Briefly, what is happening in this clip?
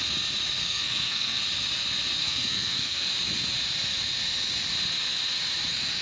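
Zipline trolley pulleys running along a steel cable: a loud whir whose pitch rises as the rider picks up speed, holds steady.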